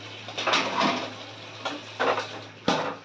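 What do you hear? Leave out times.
Stainless steel pots and utensils being washed by hand, with irregular metallic clattering and clanking as they are handled and set down, over running, splashing water.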